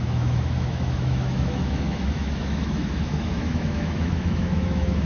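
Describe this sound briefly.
A vehicle engine idling with a steady low rumble.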